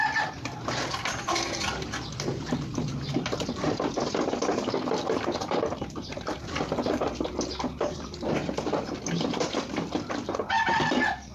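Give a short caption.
Knocks, clatter and scraping as buckets of latex primer are handled and poured. A chicken in the background gives three short calls.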